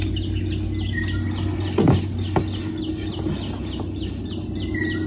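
Birds chirping in a fast, evenly repeating pattern over a steady low hum, with a short whistle twice. Two sharp knocks about two seconds in stand out as the loudest sounds.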